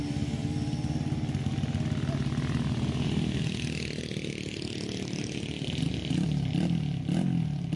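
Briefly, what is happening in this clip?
Bored-up Yamaha Vega R four-stroke single, fitted with a 53 mm FIM piston and a 28 mm PWK carburettor on a 110 main jet and 38 pilot jet, idling steadily after starting.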